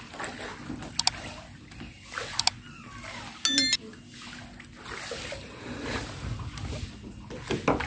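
Shallow floodwater sloshing and splashing around a wader and a plastic kayak. The subscribe-button graphic adds two short clicks, then a brief bright chime about three and a half seconds in, which is the loudest sound.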